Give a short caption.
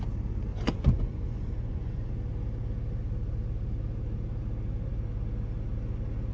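The Porsche 911 (996) Carrera's flat-six engine idling steadily, heard from inside the cabin as a low hum.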